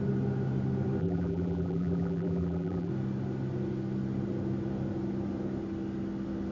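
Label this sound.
reversing alarm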